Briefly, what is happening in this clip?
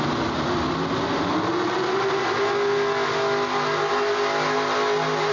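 Pulling truck's engine at full throttle, dragging a weight-transfer sled.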